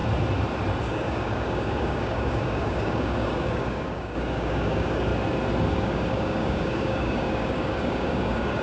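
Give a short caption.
Steady noise of machinery running inside a steel ship's hull.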